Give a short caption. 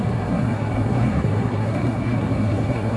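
Yamaha 250 outboard on a Century center-console boat running steadily at low speed, a low hum over a wash of water and wind.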